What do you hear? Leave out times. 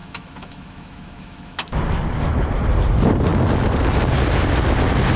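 Strong wind buffeting the microphone.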